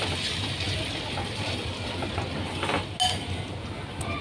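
Leafy greens sizzling in hot oil in a metal wok, the sizzle slowly dying down as a ladle stirs them. About three seconds in, one sharp metallic clank as the ladle knocks the wok.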